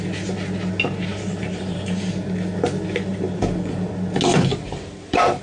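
Small clicks and taps from handling a plastic interdental brush and its cap, over a low steady hum that fades out about two-thirds through. Two louder short sounds come near the end.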